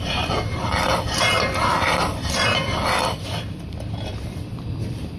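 A metal spoon stirring thick, boiling panela syrup in a metal pot, scraping the pot in regular strokes a little faster than one a second. The stirring stops about three seconds in. The syrup is nearly thick enough to take the toasted sesame seeds.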